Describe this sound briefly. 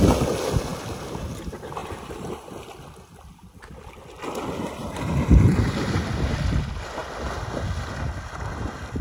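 A dog splashing through river water and swimming while fetching a stick.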